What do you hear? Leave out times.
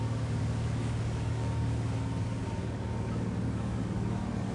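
Motorboat engine running steadily underway: a constant low drone with a rushing hiss over it.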